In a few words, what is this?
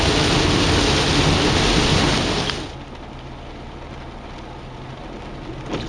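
rain on car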